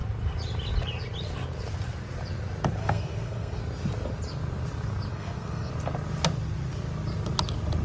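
Outdoor background: short high chirps repeating about twice a second over a steady low rumble, with a few sharp clicks. The last click, near the end, comes as a power plug is pushed into a power strip.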